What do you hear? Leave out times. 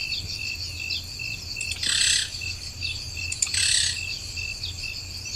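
Forest ambience.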